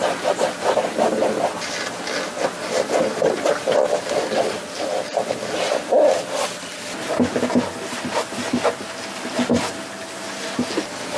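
A cloth rubbed back and forth over the rubber toe cap and sidewall of a Converse Chuck 70 sneaker, scrubbing in quick short strokes at first, then in slower, louder scuffs.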